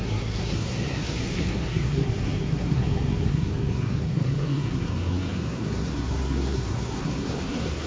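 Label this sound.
traffic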